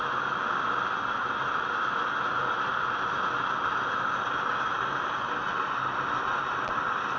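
Pressurised methylated-spirit (alcohol) stove burning, its jets giving a steady hiss. A single sharp click about six and a half seconds in.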